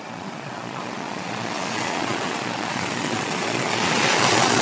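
Sea surf washing and breaking on a sandy beach, an even rushing that grows steadily louder.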